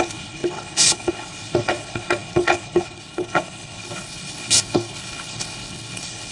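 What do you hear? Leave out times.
Chopped onions being scraped off a plate into a hot nonstick kadai with a spatula: a string of sharp taps and knocks of the spatula against the plate rim and the pan. Beneath them is a faint steady sizzle from the spiced gram-flour mixture roasting in the pan.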